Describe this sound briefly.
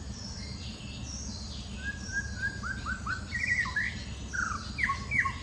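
Outdoor ambience of birds chirping over a steady low rumble.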